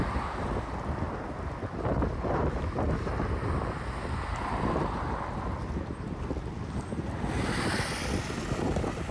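Strong sea wind buffeting the microphone in a gusting low rumble, over choppy harbour water slapping against the stone quay. A brief rushing hiss comes about seven seconds in.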